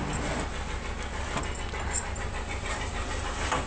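Cloth wiping dust off a plastic set-top box: soft, steady rubbing with a few faint clicks.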